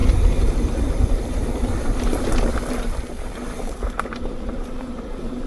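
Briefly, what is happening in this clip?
Mountain bike rolling along a dirt singletrack trail.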